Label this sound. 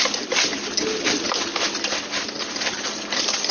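hand work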